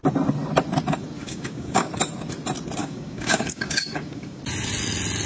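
Heavy steel pulling chains clanking and jangling as they are handled on a frame-straightening bench's pulling tower, in a quick run of sharp metallic clinks. Near the end the clanking gives way abruptly to a steady mechanical hum.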